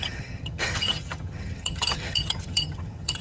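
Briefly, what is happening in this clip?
A knife scraping and clinking against a plate as leftover food is scraped off it.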